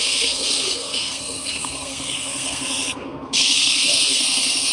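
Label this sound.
paint spray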